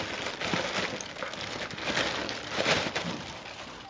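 Plastic courier mailer bag rustling and crinkling as a boxed phone is pulled out of it by hand, in uneven rustles that swell a few times.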